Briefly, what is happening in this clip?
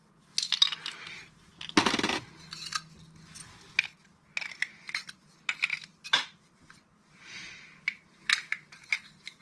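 Hands unpacking small items from a parcel: a run of light clicks and clinks with brief bursts of handling noise.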